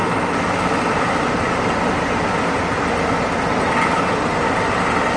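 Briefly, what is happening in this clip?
Steady drone of an electric air blower running at an even level.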